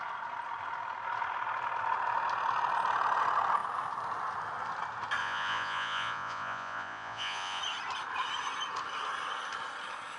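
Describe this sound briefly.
Hornby Class 31 model locomotive's DCC sound decoder, playing a Class 31 diesel engine running under power through a small bass-enhanced speaker, with the model's wheels rattling over the track.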